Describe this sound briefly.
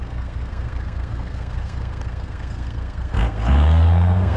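Toyota LandCruiser ute's engine running at low revs as it crawls over fallen logs.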